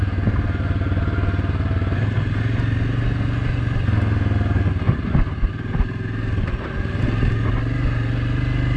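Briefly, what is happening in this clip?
ATV engine running steadily on a trail ride, its pitch shifting a little with the throttle, with sharp knocks and rattles now and then from the machine going over bumps.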